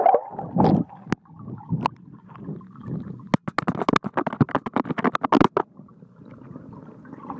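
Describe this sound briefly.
Water sounds picked up by a phone's microphone through its sealed waterproof case as it is dunked in a pool: first a run of knocks and clatters.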